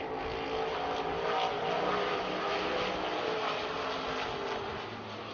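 Several vintage dirt-track stock cars racing around the oval together, their engine notes overlapping and rising and falling in pitch as they accelerate and back off.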